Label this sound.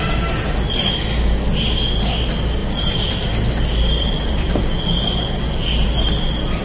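insect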